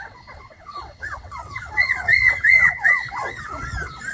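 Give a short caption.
Young golden retriever puppies whimpering and squeaking: many short, high cries in quick succession.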